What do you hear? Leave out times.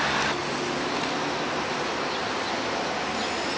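Road traffic at a city intersection, with cars and a trolleybus moving through, heard as a steady wash of noise.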